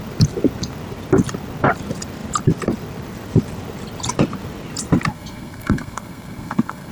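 Metal spoon stirring activator into clear water-slime liquid in a plastic tub: faint, irregular clicks and taps of the spoon against the plastic, one or two a second.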